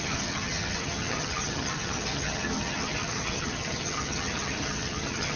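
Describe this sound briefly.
Steady running and trickling of water from an aquarium's filter circulation.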